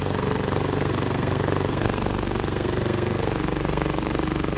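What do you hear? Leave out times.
A steady, low hum made of several pitches at once.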